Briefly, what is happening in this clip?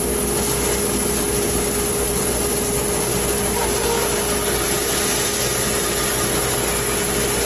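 A woodworking machine milling cherry wood runs steadily, a constant hum under an even noise that swells briefly a few times.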